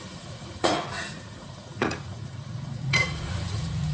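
A stirring utensil knocking against an aluminium cooking pot three times, about a second apart, while stirring a curry. The last knock gives a short metallic ring.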